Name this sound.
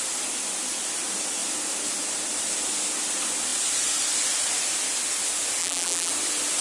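die casting machine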